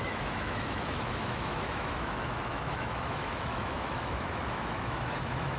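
Steady rumble of distant road traffic, with a few faint high ticks.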